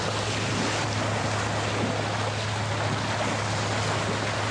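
Boat under way at sea: a steady rush of water and wind at the bow, with a low steady hum beneath it.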